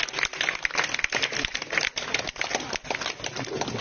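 Scattered hand clapping from an audience: a dense, irregular patter of claps with crowd chatter underneath.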